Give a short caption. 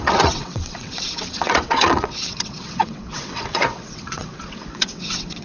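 Fly line being stripped in by hand through the rod guides during a streamer retrieve.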